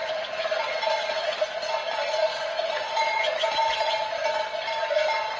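Many cowbells on a herd of cattle clanking and ringing together without a break as the animals walk, a steady jangle of overlapping clanks.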